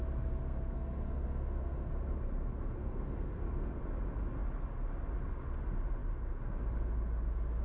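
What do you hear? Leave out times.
Car driving along a road: a steady, deep rumble of road and engine noise.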